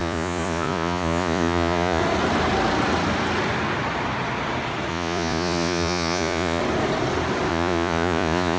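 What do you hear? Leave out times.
Go-kart driving at speed around a track, its motor note rising and falling as it goes through the corners.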